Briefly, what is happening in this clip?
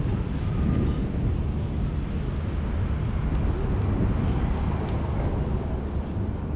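City street traffic: a steady low rumble of vehicles running and passing.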